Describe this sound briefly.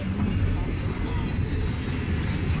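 Steady low rumble inside a moving car's cabin as it runs alongside a freight train of covered hopper cars, the road and train noise blending together.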